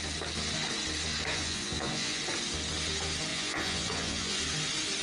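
Onion-tomato masala with ground spices sizzling in oil in a non-stick kadai, stirred and scraped with a wooden spatula, with irregular clicks of the spatula on the pan. The spices are being fried into the onion-tomato base.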